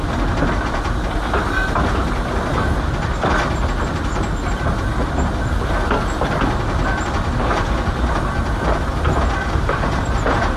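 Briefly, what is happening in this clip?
Small 0-4-0T saddle-tank steam locomotive and its coaches running along the track.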